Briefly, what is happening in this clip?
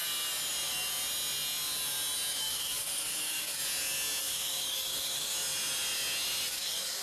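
Angle grinder, mounted as a chop saw, cutting through a steel bar with an abrasive cut-off disc with a steady grinding screech.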